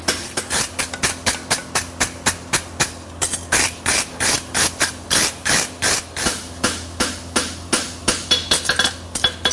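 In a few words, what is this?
hammer on anvil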